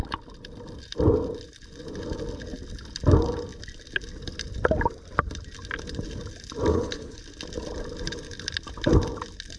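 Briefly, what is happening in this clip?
Muffled underwater noise of moving water, heard through a diver's camera housing.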